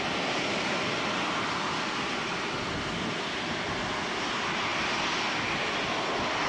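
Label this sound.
jet engine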